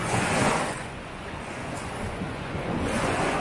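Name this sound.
ocean waves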